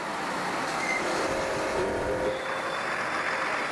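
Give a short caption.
Motorcycle riding slowly through congested city traffic: a steady rush of wind and road noise mixed with the engines of the surrounding vehicles.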